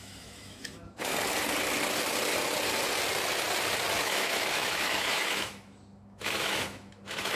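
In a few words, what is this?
toy motor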